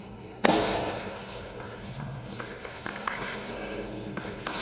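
Table tennis doubles rally: sharp clicks of the ball off bats and table, the loudest about half a second in. Short high-pitched squeaks of players' shoes on the hall floor come twice in the middle.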